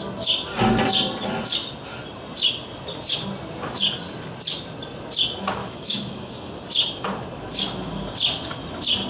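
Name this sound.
sparrow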